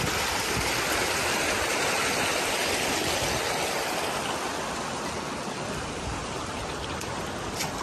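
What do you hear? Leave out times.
A shallow mountain stream running over rocks, heard as a steady rush of water.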